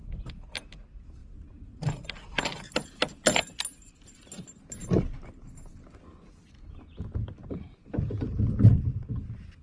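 A hooked smallmouth bass thrashing at a kayak: sharp metallic clinking and rattling from the chatterbait lure for a couple of seconds, then heavy thumps as the fish flops about once it is aboard, the loudest near the end.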